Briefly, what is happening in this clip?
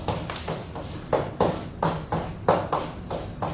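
Black platform wedge sandals stepping on a polished stone floor in salsa basic steps.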